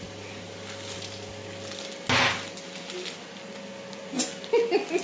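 Rummaging in a kitchen cupboard: a steady low hum stops about one and a half seconds in, then one loud, short knock or clatter, followed near the end by light clicks and the crinkle of a plastic food packet being handled.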